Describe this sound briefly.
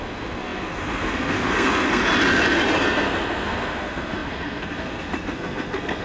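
Empty covered hopper cars of a freight train rolling past close by, wheels clicking over the rail joints in a steady clickety-clack.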